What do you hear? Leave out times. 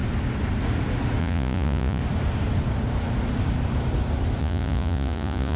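Boat running steadily on plane at about 18 knots: wind on the microphone over the rush of water along the hull and a steady low engine drone.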